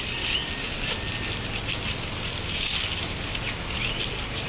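Steady, high-pitched chorus of insects in a salak garden under pine trees, with a few soft rustles and taps of hands tying string around a salak fruit stalk about two and three seconds in.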